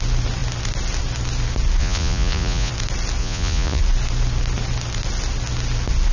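Static: a steady low hum under faint hiss, broken by scattered sharp clicks about twice a second.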